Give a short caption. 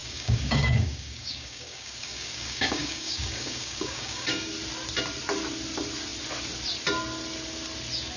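Shallots and garlic sizzling in a nonstick wok while a wooden spatula stirs and scrapes them. Sharp taps of the spatula against the wok leave the pan ringing briefly.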